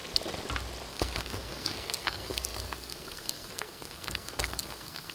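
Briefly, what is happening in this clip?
Chicken pieces deep-frying in a wok of hot oil: a steady sizzle dotted with many sharp crackles and pops, with a few dull low bumps.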